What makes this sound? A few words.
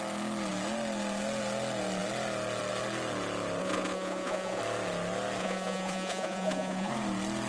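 truck engine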